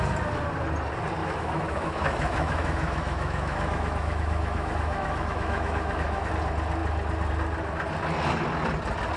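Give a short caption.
Farm tractor's diesel engine running steadily under load while pulling an orchard sprayer, heard from the driver's cab.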